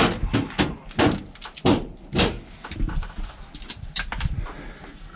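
Irregular knocks and bumps, about two a second, as someone moves about on attic boards and joists. They grow fewer and fainter toward the end.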